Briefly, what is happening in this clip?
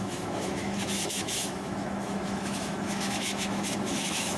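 A rag wiping finish onto a turned wooden bowl: a run of irregular rubbing strokes over a steady low hum.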